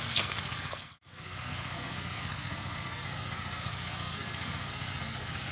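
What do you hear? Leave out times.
Steady outdoor ambience: a constant high buzz of insects with a low rumble underneath and a few light ticks of footsteps on leaf litter and twigs.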